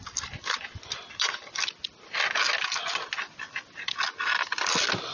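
A strap being pulled around a plastic fibre-optic splice tray by hand: irregular rustling, scraping and light clicks, busiest about four and a half seconds in.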